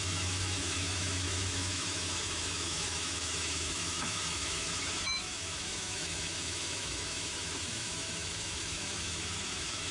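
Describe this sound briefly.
Green pepper strips sizzling in a frying pan on a gas stove over a steady low hum.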